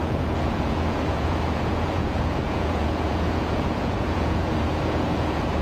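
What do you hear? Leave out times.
Steady low ship engine drone with rushing water and wind buffeting the microphone, unchanging throughout.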